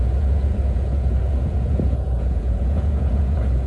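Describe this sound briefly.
Bulldozer's diesel engine running steadily with a deep drone, its level dipping briefly a few times.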